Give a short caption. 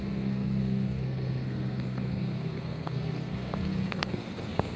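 Steady heavy rain falling, an even hiss.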